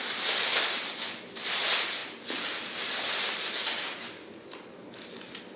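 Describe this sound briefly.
Thin plastic shopping bag rustling and crinkling as it is opened and the things inside are pulled out.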